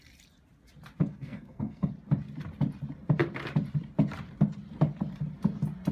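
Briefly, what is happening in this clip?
A stirring stick working liquid soap mixture in a plastic drum: quick repeated knocks against the drum with sloshing liquid. It pauses briefly.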